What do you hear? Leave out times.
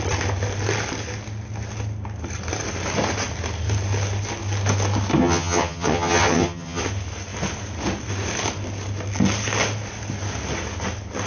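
Clear plastic stretch wrap crinkling and tearing as it is pulled off an air fryer by hand.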